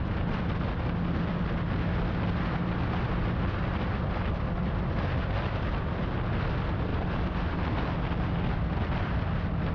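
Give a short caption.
Motorcycle engine running steadily at highway cruising speed, with wind rushing and buffeting over the microphone.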